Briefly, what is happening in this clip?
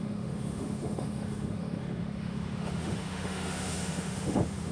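Motorcycle engine running at a steady cruise while riding, with a constant low hum, wind noise and occasional short buffets.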